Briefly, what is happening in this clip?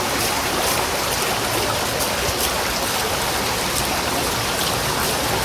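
Steady rain falling, an even hiss of water dotted with many small drop ticks.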